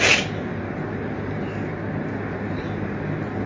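Two short scrapes in quick succession, about half a second apart, as a metal sand-casting flask half packed with casting clay is slid and turned on a metal baking tray.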